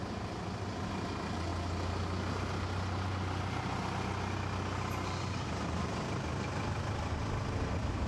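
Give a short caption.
Pickup truck engine running with a steady low hum, growing gradually louder as the truck draws near.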